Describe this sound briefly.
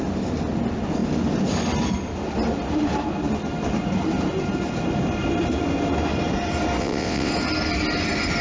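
ICE 3 high-speed train (class 403) rolling slowly past, its wheels rumbling and clicking over the rails with a steady whine at several pitches.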